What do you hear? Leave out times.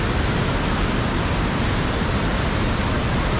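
Loud, steady roar of water crashing down close by at the Bridal Veil Falls.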